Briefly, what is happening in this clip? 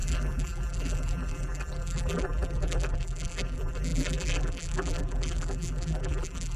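Mountain bike descending a dirt singletrack: continuous wind rush over the microphone and tyre rumble on the trail, with frequent knocks and rattles from the bike as it hits roots and bumps.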